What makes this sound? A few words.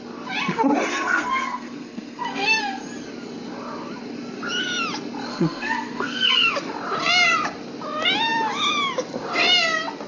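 kitten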